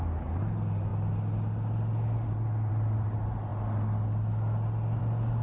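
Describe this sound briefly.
1994 Dodge Viper's 8.0-litre V10 engine running under way, heard from inside the cabin.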